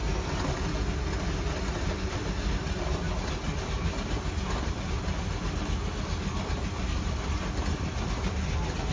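MerCruiser 496 Mag HO big-block V8 boat engine with headers, idling steadily with a deep, even rumble and no revving.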